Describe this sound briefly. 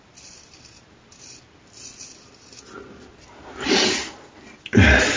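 Gold Dollar straight razor scraping through lathered stubble in short, faint strokes.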